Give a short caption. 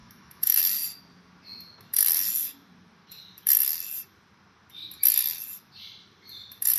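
Balisong butterfly knife (an Apocalypse clone of the Cygnus V2 with 7075 aluminium sandwich handles) being flipped.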